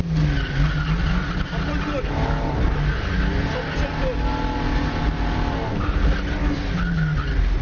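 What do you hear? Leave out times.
BMW E36 325i's straight-six engine heard from inside the cabin on a drift circuit, revs rising and falling repeatedly, with two long stretches held at steady high revs, and tyres skidding.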